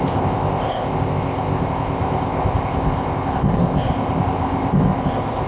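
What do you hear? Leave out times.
Inside a Sotetsu 12000 series electric train car, MoHa 12909, with Mitsubishi IGBT-VVVF control, running at steady speed.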